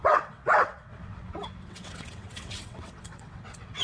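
German Shepherd barking three times in quick succession, then whining and whimpering more quietly, with a short high yelp near the end.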